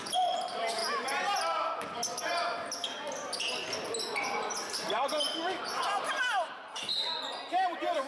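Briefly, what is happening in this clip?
Basketball being dribbled on a hardwood gym floor during play, with shouting voices from players and spectators throughout, echoing in a large hall.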